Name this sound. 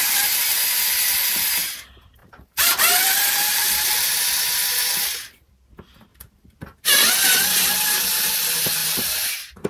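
electric screwdriver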